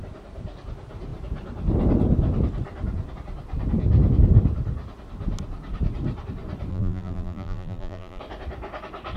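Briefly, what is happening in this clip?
Steam train running: a steady clatter and rumble of wheels on rail, with a few heavy low chuffs from the locomotive.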